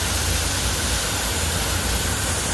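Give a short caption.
Garden hose nozzle on its mist setting, spraying a fine water mist with a steady hiss.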